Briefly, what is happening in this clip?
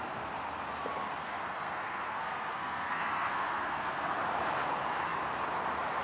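Steam locomotive 71000 Duke of Gloucester, a three-cylinder Pacific, working hard at speed as it approaches, heard as a steady rushing exhaust that grows louder in swells.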